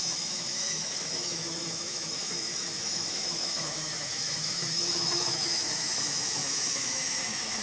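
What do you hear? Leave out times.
Hornby OO gauge J94 0-6-0ST model tank locomotive running along the track with a short rake of wagons.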